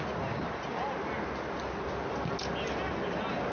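Open-air football pitch ambience with distant players' voices, and one sharp knock of a ball being kicked about two and a half seconds in.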